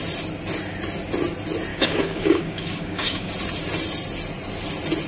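Plastic slotted spatula stirring and scraping thin vermicelli around a stainless steel pot in irregular strokes over a faint steady sizzle, as the vermicelli toasts in ghee toward light brown.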